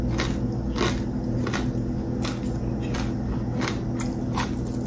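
Close-miked mouth chewing crispy fried chicken: soft crunches about every two-thirds of a second, over a steady low hum.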